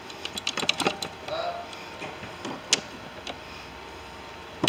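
Hand tools clicking and tapping on metal at irregular intervals, with a few sharper clicks about three seconds in and near the end.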